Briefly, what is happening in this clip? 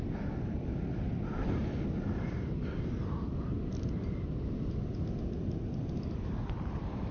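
Steady roar of river water rushing down a concrete spillway, with a few faint ticks.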